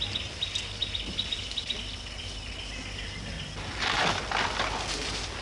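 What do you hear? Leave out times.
An elephant breaking and rustling tree branches as it feeds.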